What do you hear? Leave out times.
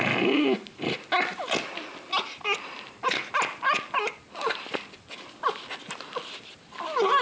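A pet white fox making a run of short, whining and chattering calls in quick irregular succession.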